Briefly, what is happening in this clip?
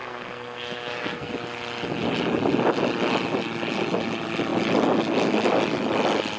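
Propeller engine of a Silence Twister aerobatic plane flying a display.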